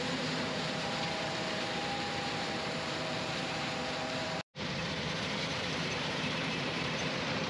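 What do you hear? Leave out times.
A John Deere combine harvesting soybeans.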